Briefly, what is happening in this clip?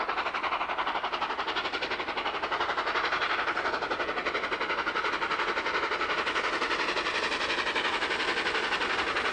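NSW C38 class 4-6-2 steam locomotive 3801 working a passenger train.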